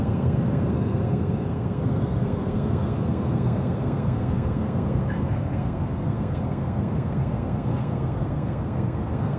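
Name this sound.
vehicle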